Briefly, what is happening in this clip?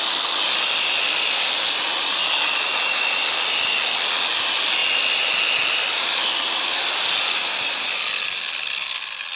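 Electric chainsaw cutting through a log: a loud, steady motor whine with the chain tearing through wood.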